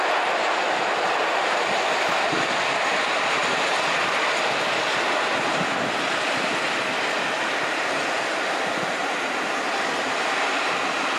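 Passenger coaches of a steam-hauled train rolling past, a steady rush of wheels on rail.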